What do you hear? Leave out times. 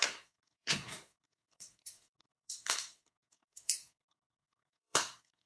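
Plastic K'nex rods and connectors clicking as they are snapped together and handled. The clicks and clatters come irregularly.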